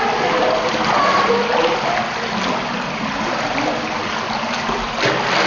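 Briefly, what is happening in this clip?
Steady rush of running water in a polar bear's pool, with faint distant voices of onlookers.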